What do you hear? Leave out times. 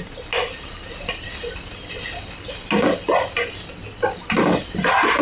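Plastic spatula scraping and knocking against a nonstick pot as chopped onions sautéing in oil are stirred, over a low sizzle.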